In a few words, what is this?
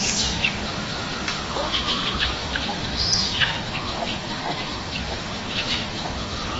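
birds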